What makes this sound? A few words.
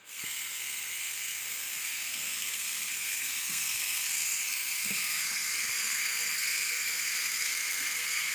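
water tap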